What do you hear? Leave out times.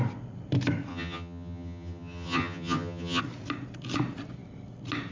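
Kitchen knife cutting and chopping an onion on a thick wooden chopping board.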